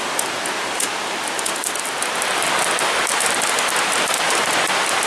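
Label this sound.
campfire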